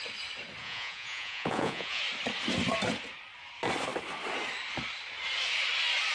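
Camping gear being handled at a folding table: scattered sharp knocks and clunks, about five in all, over a steady high-pitched background hiss.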